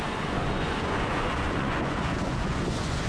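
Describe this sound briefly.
Wind buffeting the microphone over a steady outdoor roar.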